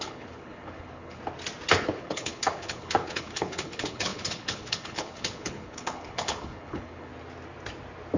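Ratchet strap on a battery hold-down being cranked tight: a quick run of sharp ratchet clicks, several a second for about five seconds, starting about a second in. One more knock comes near the end.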